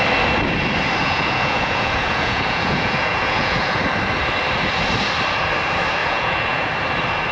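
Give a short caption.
Airbus A319CJ's two IAE V2500 turbofan engines running at taxi idle: a steady jet whine with high tones over a constant low rush, swelling slightly a few times.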